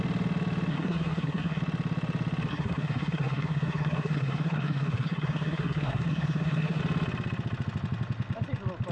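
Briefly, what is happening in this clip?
Predator 459 single-cylinder engine driving a crosskart through a CVT, rising and falling in pitch with the throttle over a rough trail.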